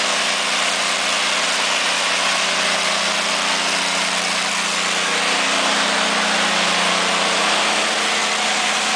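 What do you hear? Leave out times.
Cummins QST30-G5 V12 diesel engine of a 750 kW generator set running steadily, a loud, even drone with no change in speed.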